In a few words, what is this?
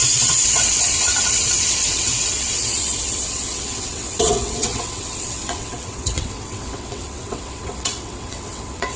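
pan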